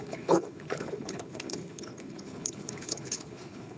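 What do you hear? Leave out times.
Small boat travelling on the river: a steady low hum with light knocks and clicks scattered through.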